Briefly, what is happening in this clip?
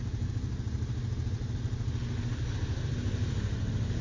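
ATV engines running at low revs, a steady low rumble that does not stop, as quads work slowly through a mud hole.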